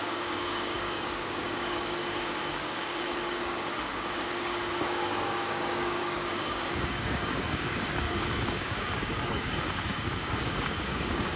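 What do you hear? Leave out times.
Chevy Volt dual electric radiator fans running at full duty cycle through a PWM controller: a steady rush of air with a constant motor hum.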